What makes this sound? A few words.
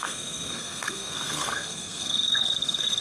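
crickets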